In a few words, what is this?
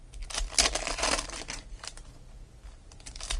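card pack wrapper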